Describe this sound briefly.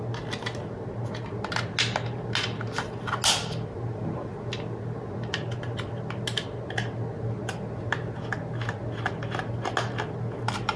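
Irregular hard-plastic clicks and taps as a toy RC truck's plastic remote-control transmitter is handled, turned over and worked at with a small screwdriver. The clicks come in clusters.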